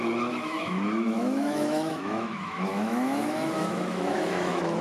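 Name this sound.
car burnout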